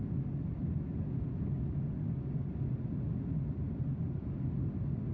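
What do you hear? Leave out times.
Steady cabin noise of a Boeing 787-9 in flight, heard from inside the cabin at a window seat over the wing: an even, deep rush of airflow and engine noise with a faint steady hum above it.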